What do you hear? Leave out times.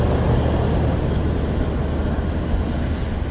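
Road traffic: a steady low engine hum and the noise of passing cars.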